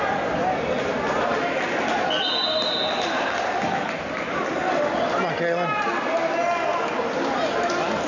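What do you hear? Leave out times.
Spectators in a gym crowd talking and shouting over one another throughout. A few short referee's whistle blasts come through.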